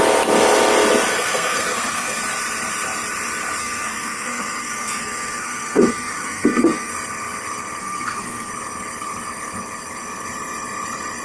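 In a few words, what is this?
machinery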